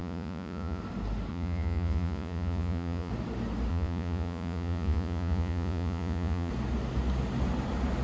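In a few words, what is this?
diesel train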